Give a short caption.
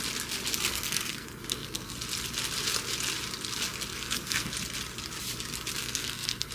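Disposable plastic gloves crinkling and rustling as hands press and spread cooked rice over a sheet of dried seaweed.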